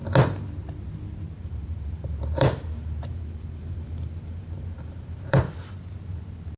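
A Boker Kalashnikov knife blade chopping through paracord on a wooden board: three sharp knocks a couple of seconds apart as the blade cuts through and meets the wood.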